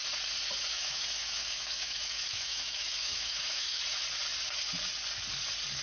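Bell pepper strips sizzling in hot oil in a cast iron pan, a steady frying hiss, with a few light clicks as tongs turn them.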